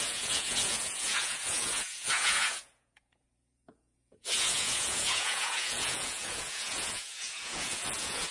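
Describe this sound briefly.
Compressed-air blow gun hissing in two long blasts.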